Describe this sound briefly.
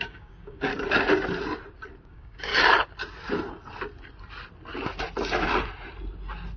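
Steel shovel scraping into loose gravelly concrete mix and tipping it into a tray mould, with the mix being scraped and spread level in the mould by hand.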